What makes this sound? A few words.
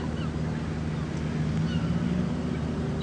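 gull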